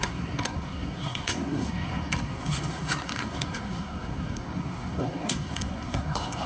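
Scissors snipping and hands handling a small plastic toy: scattered short clicks and rustles over a steady low hum, with a quick cluster of louder clicks near the end.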